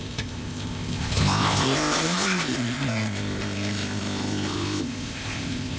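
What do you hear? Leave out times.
Jeep Grand Cherokee's engine revving under load as it drives out of a deep mud pit.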